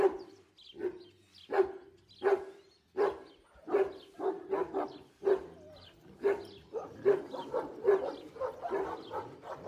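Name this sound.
dog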